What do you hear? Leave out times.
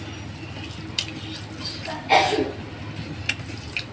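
Wet eating sounds of someone eating rice and curry by hand.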